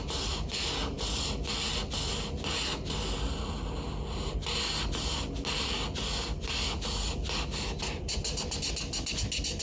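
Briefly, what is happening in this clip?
Marker nib scratching and rubbing on paper in quick back-and-forth colouring strokes, steady throughout.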